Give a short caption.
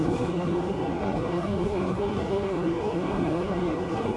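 Diesel locomotive running along the main line, heard from on board: a steady engine drone over rail and wheel noise.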